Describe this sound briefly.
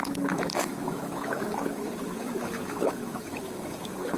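Water lapping and sloshing.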